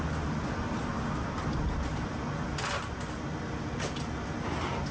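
A few short sharp clicks in a bus cab as the driver's-seat controls are worked, over a steady low rumble; no engine cranks or starts, a sign of the flat house/starter battery.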